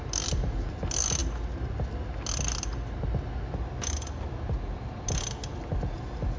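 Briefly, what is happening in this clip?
Ratchet wrench with a socket tightening the AN fittings and plugs on an oil cooler sandwich adapter. There are about seven short runs of pawl clicking at uneven intervals, one for each back-swing of the handle.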